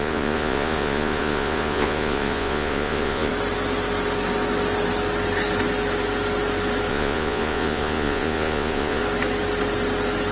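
Steady motor hum with one constant tone under an even hiss, with a few faint light clicks as loose plastic dash trim is handled.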